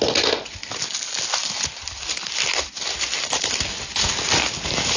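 Clear plastic wrapping crinkling and crackling in irregular bursts as it is pulled open by hand, with the sharpest crackle near the end.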